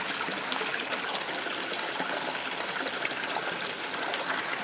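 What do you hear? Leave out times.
Shallow rocky stream flowing over stones, a steady rush of running water.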